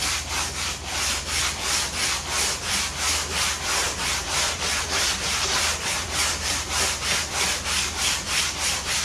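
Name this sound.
hand sanding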